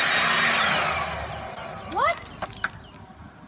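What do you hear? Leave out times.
Battery-powered leaf blower running with a steady whine and rush of air.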